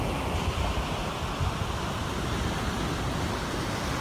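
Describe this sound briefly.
Ocean surf breaking over lava rocks and washing up a sand beach, a steady hiss of water. Wind buffets the microphone in uneven low gusts.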